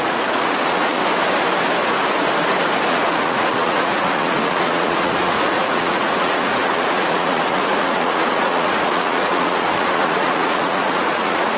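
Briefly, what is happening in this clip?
Hurricane wind and driving rain: a steady, unbroken hiss with no letup.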